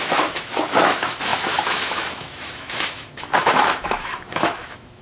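Thin plastic shopping bag rustling and crinkling in irregular bursts as it is handled and carded die-cast cars are pulled out of it, dropping off briefly near the end.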